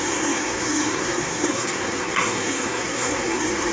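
Steady rushing noise of a coal forge's air blast and fire, with a faint steady hum. A single short clink, like tongs touching metal, comes about two and a half seconds in.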